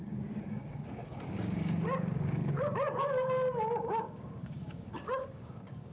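A dog barking and howling in short wavering calls, loudest from about two to four seconds in, with two short barks near the end. Under it, a motorcycle with a sidecar runs past close by over a steady engine hum.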